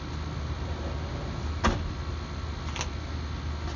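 Steady low outdoor rumble, with three sharp clicks or ticks about a second apart, the first and loudest about two seconds in.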